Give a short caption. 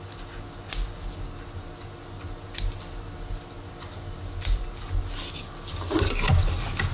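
Hands handling electrical leads and connectors on a wooden workbench: irregular clicks, clinks and rustles as bullet connectors and a power plug are pushed together on an RC motor's speed controller. A faint steady hum runs underneath.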